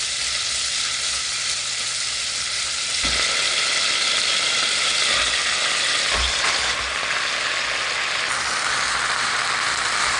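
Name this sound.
frying pan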